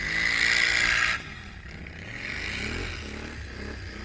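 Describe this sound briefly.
Can-Am Renegade 1000 ATV's V-twin engine revving up and down while riding through snow.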